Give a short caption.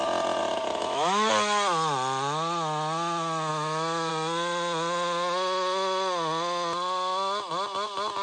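Stihl 044 two-stroke chainsaw cutting wood, its engine pitch dipping and recovering as the chain loads in the cut.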